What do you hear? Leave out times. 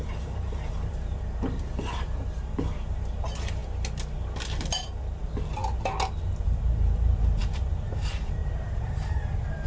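Wooden spatula stirring a thick, pasty mixture in a stainless frying pan, with repeated scrapes and knocks against the pan, over a steady low hum.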